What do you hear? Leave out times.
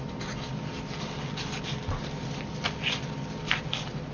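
A rack of raw pork ribs being handled on a bamboo cutting board: scattered taps and knocks on the wood.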